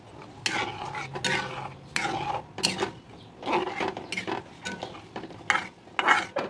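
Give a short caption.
A metal ladle stirring curry in a metal wok, scraping and clinking irregularly against the pan.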